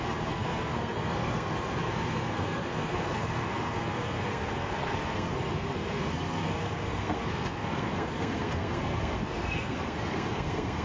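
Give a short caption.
CAT 352F hydraulic excavator working under load, its diesel engine running loud and steady.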